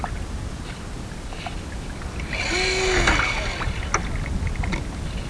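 Water rushing and lapping along the hull of a model sailboat under sail, over a steady low rumble of wind on the onboard microphone. About two and a half seconds in comes a louder rush of spray lasting about a second.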